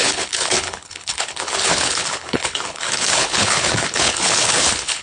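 Plastic packaging crinkling and rustling as the small plastic bags of diamond-painting drills are picked up and handled, loudest in a burst at the start, then in irregular handfuls.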